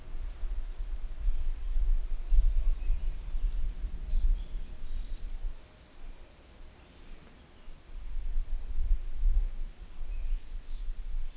Soundscapes > Nature
Forest Ambience, Monk’s Trail, Chiang Mai, Thailand (March 7, 2019)
This is a field recording captured along the Monk’s Trail in Chiang Mai, Thailand, on March 7, 2019. The soundscape includes natural forest ambience with birdsong, insects and rustling leaves.
ambience, birds, Chiang, field, insects, jungle, Mai, monk, nature, recording, Thailand, tropical